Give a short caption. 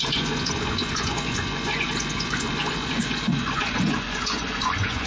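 Aquarium water trickling and dripping over a steady rush, with irregular sharp drips and pops throughout.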